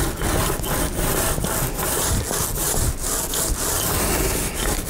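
Small foam roller loaded with epoxy rolled back and forth over a plywood panel: a faint, rhythmic swishing, about two strokes a second.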